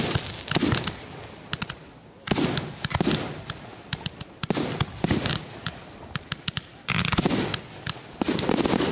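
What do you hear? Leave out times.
Fireworks display firing in rapid volleys: a dense run of bangs, cracks and pops.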